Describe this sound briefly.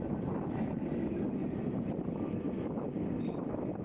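Blackpool's illuminated Western Train electric tram passing close by on street track: a steady rumble of steel wheels on the rails, with repeated clicks and rattles and a few brief faint squeals.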